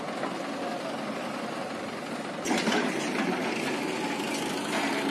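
Diesel engines of a JCB 3DX backhoe loader and a Mahindra 575 DI tractor running steadily. About two seconds in, the sound turns louder and rougher as the backhoe's engine works its digging arm and bucket in the soil close by.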